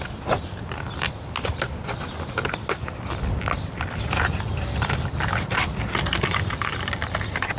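Plastic blister packaging of a fishing lure being handled and opened: irregular clicks and crinkles of stiff plastic, with one louder crackle near the end.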